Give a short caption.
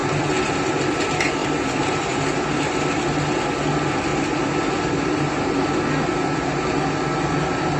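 Charcoal briquette extruder machine running steadily while it pushes out a hexagonal charcoal briquette log: a constant machine hum with a faint, steady high whine over it.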